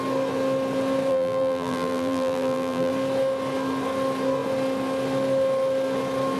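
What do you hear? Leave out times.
Stick blender running steadily with a constant motor whine, its head immersed in thick cream soap batter to mix it toward trace.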